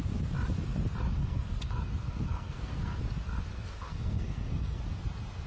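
A series of short, faint chirps, roughly every half second and then one more near the end, from a bird calling, over a steady low rumble.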